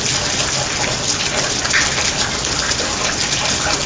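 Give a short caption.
Steady rain falling, an even hiss with many individual drops ticking close by.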